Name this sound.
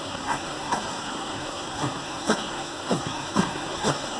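pencil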